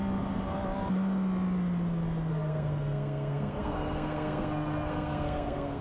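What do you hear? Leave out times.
Yamaha MT-09 SP's inline three-cylinder engine through an Arrow full exhaust system, heard from on board while riding.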